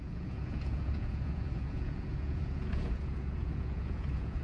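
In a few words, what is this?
truck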